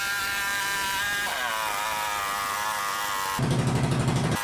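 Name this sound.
lawn mower engine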